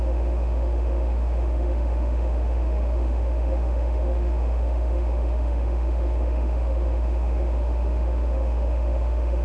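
Steady low hum with a faint hiss, unchanging throughout, like a running fan or other machine in the room.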